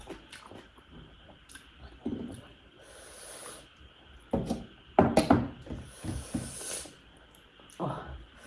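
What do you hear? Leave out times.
Close-miked eating: a person chewing and smacking food, with short wet clicks throughout.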